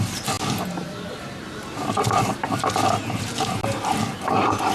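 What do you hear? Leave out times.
A stone roller knocking and grinding on a stone slab (shil-nora) as onion and garlic are crushed.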